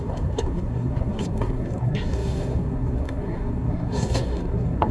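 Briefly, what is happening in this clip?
Eating sounds: a metal spoon working in a plastic soup container and chewing.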